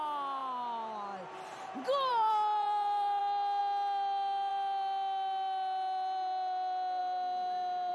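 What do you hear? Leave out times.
Football commentator's drawn-out goal cry.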